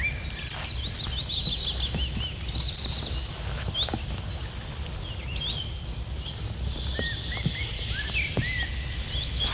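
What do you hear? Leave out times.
Footsteps rustling and swishing through low forest undergrowth, with twigs snapping.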